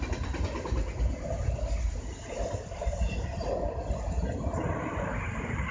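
Freight train of auto rack cars passing fast at track speed: a steady, loud rumble and rattle of the cars and wheels on the rails, with a run of quick wheel clicks at the start.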